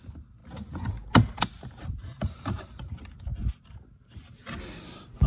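Plastic wiring-harness connectors being pushed into the back of a master power-window switch, with a series of sharp clicks as they latch into place over handling rustle; the two loudest clicks come close together about one to one and a half seconds in.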